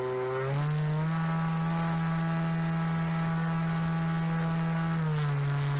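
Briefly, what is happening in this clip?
Electric motor and propeller of a Bixler 2 RC glider running, heard from an onboard camera.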